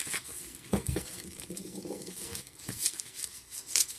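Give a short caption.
Clear cellophane wrapper crinkling and tearing as it is picked open and pulled off a pack of paper, with sheets of thin paper rustling, in irregular short crackles and rustles.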